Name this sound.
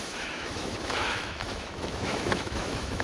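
skis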